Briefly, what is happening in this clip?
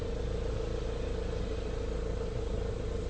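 Vehicle engine idling, heard from inside the cab: a steady low rumble with a constant hum.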